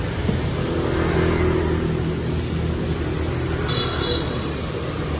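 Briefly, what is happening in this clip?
Steady hum of road traffic.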